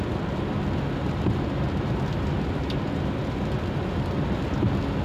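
Steady road and engine noise inside a moving car's cabin, with tyres on a rain-soaked road. Twice a brief soft knock rises above it.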